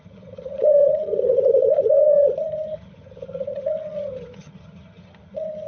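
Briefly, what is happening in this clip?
Barbary dove (puter) cooing over and over.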